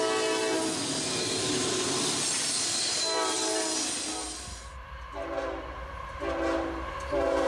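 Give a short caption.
Train sounds from clips cut together.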